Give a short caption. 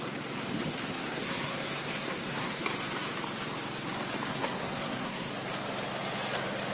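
Pumped water rushing and splashing through a high banker's hopper and sluice, a steady hiss, with the low, even hum of the Honda water pump's engine running underneath.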